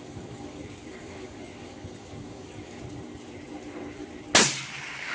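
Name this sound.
rifle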